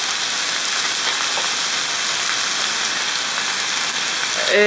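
Lamb pieces sizzling steadily in ghee in a frying pan on high heat, an even crackling hiss.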